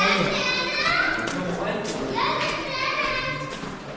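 Children's voices calling and chattering, with high rising calls a few times, echoing in a rock tunnel.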